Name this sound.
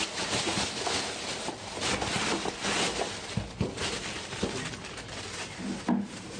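plastic bag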